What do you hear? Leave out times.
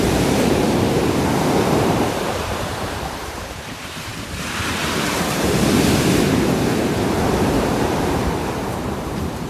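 Black Sea surf breaking on a sandy beach.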